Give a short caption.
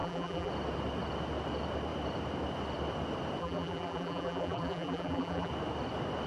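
A steady, high-pitched insect trill, with fainter regular chirps above it, over a constant hiss of night background noise.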